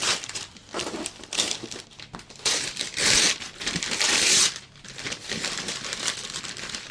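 Gift-wrapping paper being torn and crumpled off a cardboard box, in a run of rustling rips. The longest and loudest runs from about two and a half to four and a half seconds in.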